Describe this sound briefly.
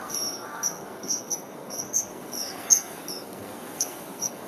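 Common kingfisher calling.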